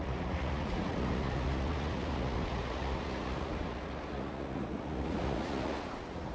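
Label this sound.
ocean surf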